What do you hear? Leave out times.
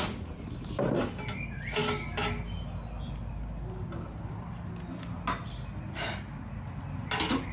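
Metal tongs knocking and clinking against a wood-fired steel stove and its coals: scattered sharp metallic clinks.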